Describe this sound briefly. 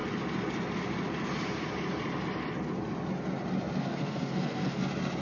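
Diesel locomotive engine running steadily as the locomotive rides a turning turntable.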